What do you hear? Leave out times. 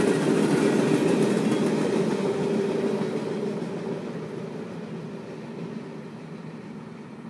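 Freight train boxcars rolling past on the rails, a steady rumble and clatter of steel wheels on track.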